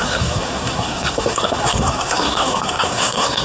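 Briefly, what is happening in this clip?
Small dog tearing and chewing grass: faint, irregular crisp clicks and crunches.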